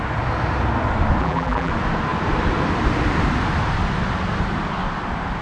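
A car or truck going by on a road: a steady rush of tyre and engine noise that swells about a second in and fades near the end.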